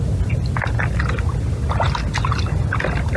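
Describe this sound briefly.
Hands sloshing and squelching through shallow muddy water, with scattered short splashes and wet slaps while catfish are grabbed from the mud. A low steady rumble runs underneath.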